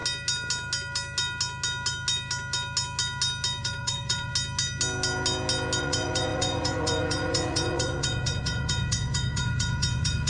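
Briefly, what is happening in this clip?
Level-crossing bell dinging rapidly and steadily, while an approaching locomotive's multi-note air horn sounds the grade-crossing signal: two long blasts, a short one.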